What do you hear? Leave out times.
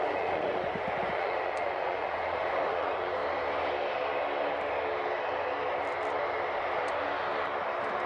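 Four turboprop engines of a Lockheed C-130J Super Hercules running at taxi power, with its six-bladed propellers giving a steady hum of several tones.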